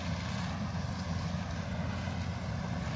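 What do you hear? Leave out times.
New Holland CX5080 combine harvester running steadily while harvesting dry grain maize, slowly getting louder as it comes closer.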